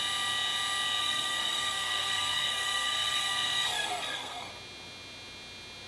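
Celestron CGX equatorial mount's motor whining steadily as it slews on the declination axis, then winding down in pitch and stopping about four and a half seconds in. The right-ascension axis stays still, the fault that sent the mount back to Celestron.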